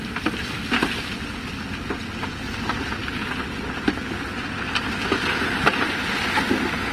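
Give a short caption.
Heavy earthmoving machinery working: a diesel engine runs steadily.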